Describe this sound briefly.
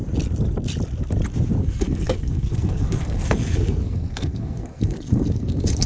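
Wind buffeting the microphone in a steady low rumble, with scattered knocks and two bursts of splashing as a hooked bluefish thrashes at the surface beside the boat.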